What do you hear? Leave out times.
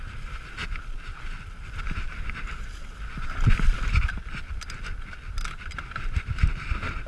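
Mountain bike riding down a dirt forest trail: tyres rolling over dirt and leaves, the bike rattling on the bumps over a steady high buzz.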